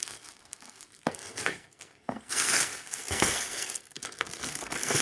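Clear plastic packaging crinkling and rustling as hands handle and rummage through plastic-wrapped items in a cardboard box. The crinkling is loudest in the middle, with a few sharp crackles.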